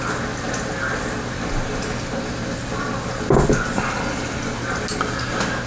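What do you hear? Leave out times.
Dark ale being poured from a bottle into a stemmed glass in one long, steady pour.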